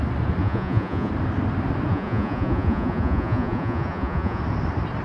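Steady low rumble of outdoor ambient noise, with wind buffeting the microphone.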